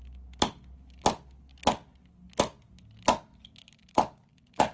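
A screwdriver striking plastic LEGO bricks: seven sharp knocks, about one every two-thirds of a second.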